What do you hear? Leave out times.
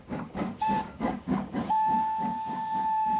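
A full-size steam locomotive dressed as Thomas the Tank Engine chuffing along at an even beat and blowing its steam whistle.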